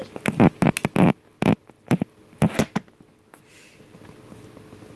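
A run of loud knocks and bumps from a phone camera being grabbed and handled, coming quickly one after another for about two and a half seconds. Before them, at the start, there is a drawn-out call that falls in pitch.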